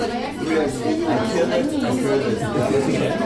Pub U kruhu evening: Palackého street